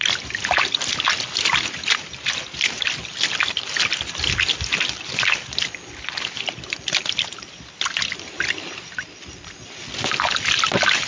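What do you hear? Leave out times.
Shallow muddy paddy water sloshing and squelching as hands grope through the mud.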